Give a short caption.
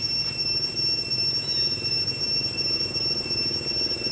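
Steady high-pitched insect drone held throughout, over a low steady hum.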